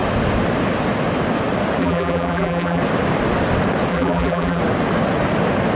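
Ocean surf breaking and washing up a beach, a steady wash of waves. A single sharp click about three and a half seconds in.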